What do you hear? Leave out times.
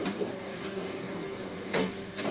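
Regional train interior: a steady electrical hum from the train, with scattered clicks and rattles.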